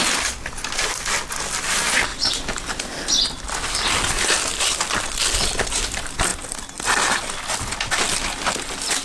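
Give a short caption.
Dried sunflower heads being rubbed and picked apart by hand to free the seeds: a continuous dry rustling and crackling, thick with small clicks.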